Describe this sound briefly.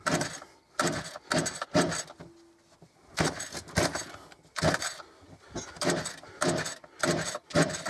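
Sabre two-stroke hedge trimmer being pull-started again and again with the choke on: the recoil starter rattles and whirs in repeated short bursts as the engine turns over without catching. It won't start after a carburettor rebuild, which the owner puts down either to a fault in his reassembly or to old fuel.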